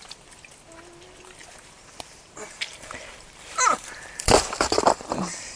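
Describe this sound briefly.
A plastic off-road recovery board being worked free of sticky mud.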